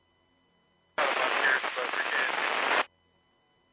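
A two-way radio transmission breaking in about a second in: nearly two seconds of loud static with a garbled voice beneath it, cutting off abruptly.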